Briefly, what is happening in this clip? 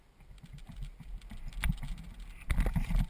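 Irregular low thumps and knocks.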